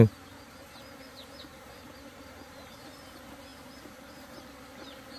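Honeybees buzzing faintly and steadily around an open hive, with a bird chirping short, hooked, repeated notes above the hum. A brief bump sounds right at the start.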